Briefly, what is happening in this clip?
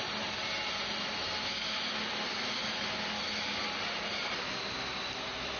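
Robotic arc welding: a welding arc hissing steadily at the torch as it lays a bead on steel, with a faint low hum beneath.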